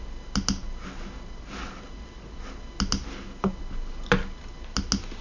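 Computer mouse clicks: a series of faint clicks, several in quick pairs, as word tiles are selected one after another.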